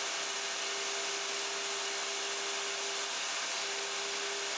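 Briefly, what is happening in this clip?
CNC milling machine's 3 hp spindle turning a 45-degree chamfer tool at 6,000 RPM, chamfering the top edge of a metal part under flood coolant. The whir of the cut and the hiss of the splashing coolant are steady and loud.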